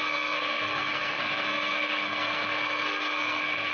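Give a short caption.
Bench drill press running steadily, its motor and spindle gearing giving a constant whine.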